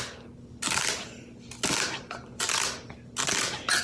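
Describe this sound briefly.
Chef's knife chopping celery on a plastic cutting board.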